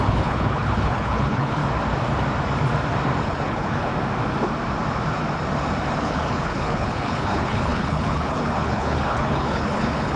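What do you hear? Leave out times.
Steady background roar of road traffic, even and unbroken.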